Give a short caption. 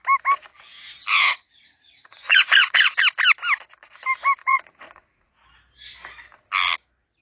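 Alexandrine parakeets calling: a string of short, shrill squawks, some single and sharp, others in quick runs of rapid repeated notes.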